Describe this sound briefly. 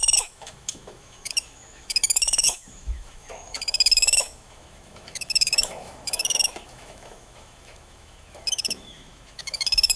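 Spider monkeys calling.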